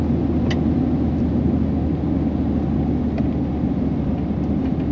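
Steady in-cab drone of a 2000 Chevrolet Silverado pickup on heavy 33-inch tires going down a steep road, engine and tire rumble together, with a couple of faint ticks.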